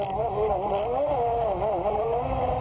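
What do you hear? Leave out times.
Polaris RZR 800 side-by-side's twin-cylinder engine running under way, its pitch rising and falling again and again as the throttle is worked.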